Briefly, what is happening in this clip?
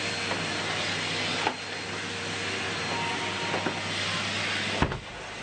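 Numatic Henry Turbo cylinder vacuum cleaner running steadily, its floor tool pushed back and forth over hallway carpet.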